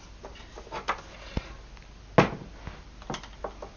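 Plastic terminal chassis being turned over and set down on a bench: a series of light knocks and clunks, the loudest about two and a half seconds in.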